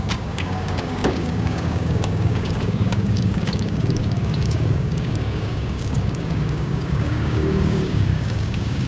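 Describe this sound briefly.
Hot oil crackling and sizzling as banana fritters deep-fry, over the running engines of passing motorbikes.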